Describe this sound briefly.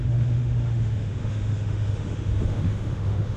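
A nearby motorboat's engine running with a steady low hum, over wind on the microphone and water around a small outrigger canoe.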